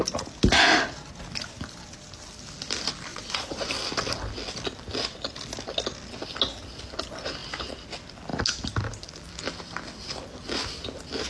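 Close-up chewing and biting of a deli sandwich, with soft irregular crunches and wet mouth clicks. A louder short noisy burst comes about half a second in, and a sharp click comes later.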